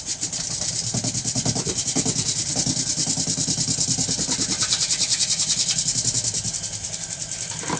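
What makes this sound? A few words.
electric motor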